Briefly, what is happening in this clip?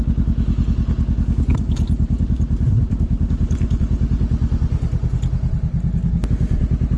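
Honda motorcycle engine running at idle, a steady even beat, with a couple of light clicks.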